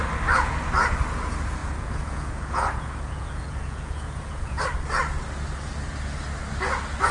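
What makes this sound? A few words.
dog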